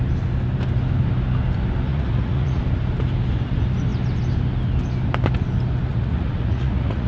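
Steady low hum and rumble of outdoor background noise, with a couple of sharp clicks about five and a half seconds in.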